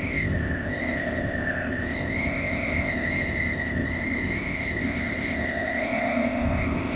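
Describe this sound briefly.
Hankyu 5100 series resistance-controlled electric train running at speed. Its traction motors and gears whine in a single tone that rises slowly as it gathers speed, over the steady rumble of the wheels, with a wavering high squeal on top.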